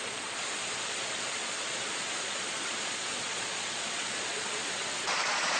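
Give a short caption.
Steady rushing of stream water running over rocks.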